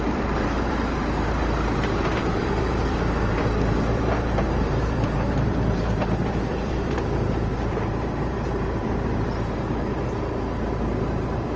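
110 hp six-cylinder Mercedes diesel engine idling steadily while it warms up after a cold start, heard from inside the barge's cabin. The running is quiet enough to hear yourself think.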